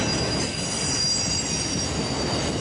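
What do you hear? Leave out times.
Freight train of autorack cars rolling past on steel rails, a steady rumble of wheels and car bodies, with high-pitched wheel squeal that comes and goes throughout.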